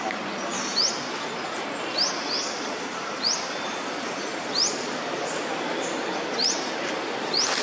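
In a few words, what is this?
bird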